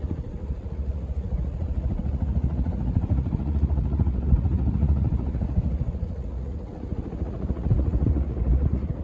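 FASCO Charleston ceiling fan running on high: the blades push air past the microphone in a low, gusty rush, over a faint steady motor hum, a small hum that is normal for this fan. The rush eases off a little near the end.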